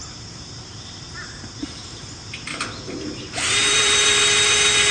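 Cordless drill driving a screw into the sheet-metal frame of a gas grill cart: a steady whine that starts about three and a half seconds in and runs for about two seconds, after a few light handling clicks.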